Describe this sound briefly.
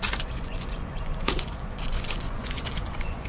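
Small plastic zip-top bag crinkling as it is handled and opened, with Pi Duo beads clicking against each other as they are tipped out into a hand: a run of irregular sharp crackles and clicks.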